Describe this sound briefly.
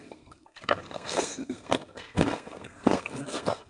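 Close-up eating sounds.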